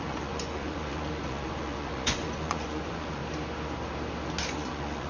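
A few small clicks and taps as wire connectors are unplugged from the camera's circuit boards, the two sharpest about two and a half and four and a half seconds in, over a steady low hum.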